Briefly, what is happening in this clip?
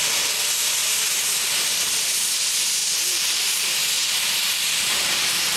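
Steam locomotive (Andrew Barclay saddle tank) blowing steam from its open cylinder drain cocks.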